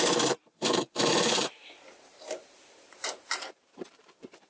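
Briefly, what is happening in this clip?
Hand saw cutting small glue recesses into the edge of a wooden ring held in a vise.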